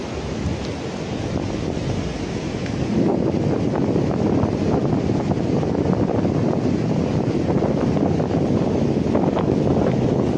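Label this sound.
wind and surf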